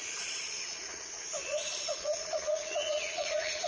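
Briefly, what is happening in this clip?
Nature ambience of birds chirping over a steady high insect drone.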